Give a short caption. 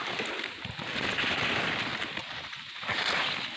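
Dry leaves, twigs and brush rustling and crackling as a hand pushes through undergrowth to pick up a shot bird.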